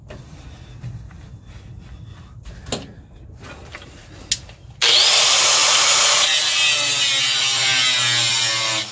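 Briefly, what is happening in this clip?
Corded angle grinder running against rusty sheet steel of a car floor pan and bracket.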